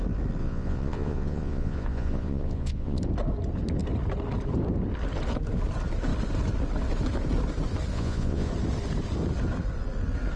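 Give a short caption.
Rockrider XC 900 mountain bike ridden fast down a forest trail: steady wind noise on the action camera's microphone over tyre rumble, with scattered clicks and rattles from the bike.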